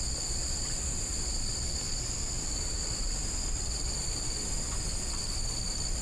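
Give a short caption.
Steady chorus of insects shrilling in several even high-pitched tones.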